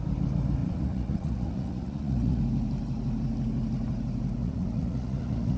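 Nissan Armada's V8 engine running at low speed as the SUV pulls slowly forward: a steady low rumble that grows a little louder about two seconds in.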